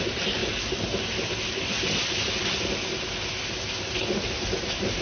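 A steady hissing rush, with a few faint light clicks scattered through it.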